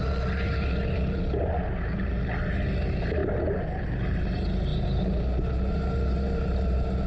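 A pair of 3D-printed screw propellers driven by brushless motors, spinning and churning water in a bathtub: a steady motor hum over rushing, splashing water that cuts off near the end.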